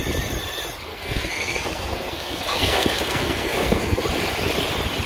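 Wind buffeting the microphone in uneven gusts over the steady wash of small waves on the shore.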